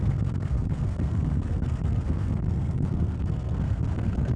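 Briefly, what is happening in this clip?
Wind buffeting the microphone of a cyclist riding along, a steady low rumble.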